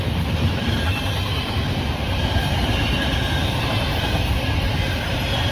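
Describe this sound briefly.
Union Pacific double-stack intermodal freight train's railcars rolling steadily past: a continuous rumble of steel wheels on the rails, with a faint high-pitched wheel squeal at times.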